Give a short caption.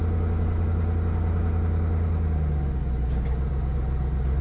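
1996 Land Rover Discovery 1's V8 engine, breathing through a Magnaflow exhaust, pulling steadily at low revs.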